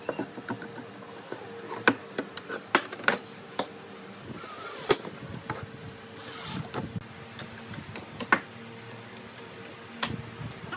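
Wooden chair parts knocking and clicking as they are handled and folded, with two brief bursts from a cordless driver, about four and a half and six and a half seconds in.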